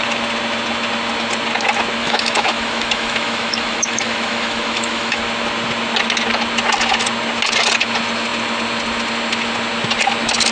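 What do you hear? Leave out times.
Hand wrench clicking and clinking on metal in short, irregular bursts as the bolts holding an oil burner's blower motor are undone, with a couple of longer scraping stretches. A steady low hum runs underneath.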